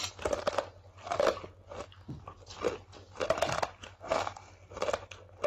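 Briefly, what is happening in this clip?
Close-up crunching and chewing of hard Black Halls lozenges in the mouth.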